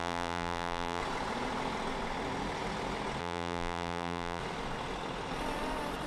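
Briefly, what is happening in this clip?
Large diesel vehicle running, a steady engine drone mixed with road noise.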